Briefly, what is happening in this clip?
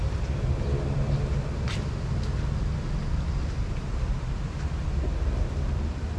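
Steady low rumble of city traffic.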